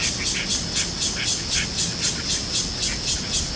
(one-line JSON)
{"title": "三和海濱公園, Taimali Township - in the Park", "date": "2014-09-05 08:45:00", "description": "Birdsong, Cicadas sound, Traffic Sound, Very hot weather\nZoom H2n MS+XY", "latitude": "22.67", "longitude": "121.04", "altitude": "15", "timezone": "Asia/Taipei"}